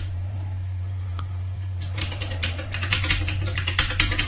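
Typing on a computer keyboard while entering a password: a few keystrokes at the start, a pause of nearly two seconds, then a quick run of keystrokes. A faint steady low hum sits underneath.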